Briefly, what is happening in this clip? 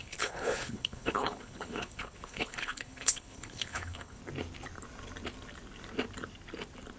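Close-miked chewing and biting of king crab leg meat, with scattered sharp clicks throughout.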